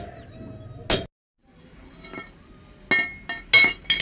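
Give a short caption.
Sharp metallic clanks with brief ringing as steel pieces are knocked on stone and concrete, including a flat rusty steel bar laid down on the floor. About a dozen clanks.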